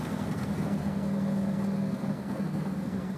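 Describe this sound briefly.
Audi car's engine heard from inside the cabin on a fast drive over snow.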